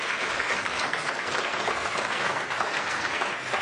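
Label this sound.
applause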